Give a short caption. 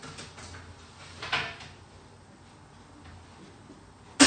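An oven door and a baking tray being handled as the tray is taken out: a few light knocks and clicks.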